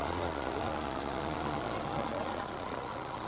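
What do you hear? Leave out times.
Truck diesel engine idling, its note shifting slightly a couple of times.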